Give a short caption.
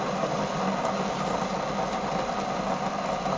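A person chewing food.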